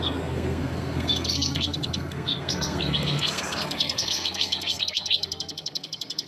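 Bar-winged prinia (ciblek) singing: a fast, rhythmic run of high, sharp notes. The notes come in short bursts at first, then run on without a break from about halfway, with a low hum underneath that fades out in the first half.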